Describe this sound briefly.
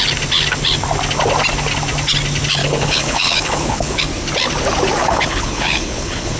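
Northern jacana calling.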